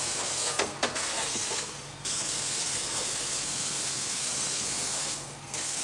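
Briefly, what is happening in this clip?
Compressed-air spray gun hissing steadily as it blasts coating onto a car's underbody.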